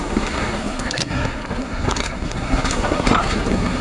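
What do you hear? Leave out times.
Mountain bike riding singletrack.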